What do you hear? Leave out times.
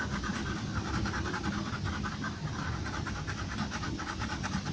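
Pencil scratching on paper in rapid back-and-forth shading strokes, in stretches with short pauses, over a steady low background rumble.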